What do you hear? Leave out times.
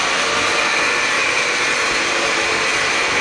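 Hydraulic power unit of a press-type die spotting machine running steadily while the upper platen moves: a constant hiss with a faint high whine.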